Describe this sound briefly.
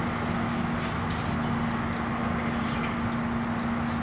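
Steady low hum of an idling utility bucket truck's engine, with small birds chirping briefly now and then.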